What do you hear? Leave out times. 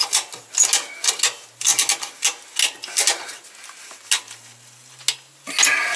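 A metal filter wrench clinking, rattling and scraping as it is fitted and worked onto a truck's air dryer filter cartridge, with many sharp irregular clicks and clanks. The cartridge is on too tight for the wrench to turn it.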